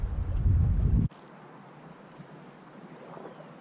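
Wind buffeting the microphone with a low rumble, cutting off abruptly about a second in, followed by a faint steady hiss.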